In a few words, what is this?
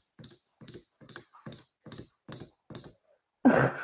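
fingernails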